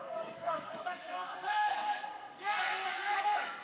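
Men's voices calling and shouting across a football pitch, loudest a little before the end, with a single sharp knock about a second in.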